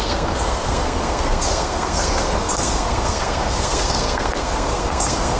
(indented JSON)
{
  "title": "Strzeszynskie Lake, Poznan outskirts - forest ambience",
  "date": "2012-12-16 13:20:00",
  "latitude": "52.46",
  "longitude": "16.82",
  "altitude": "85",
  "timezone": "Europe/Warsaw"
}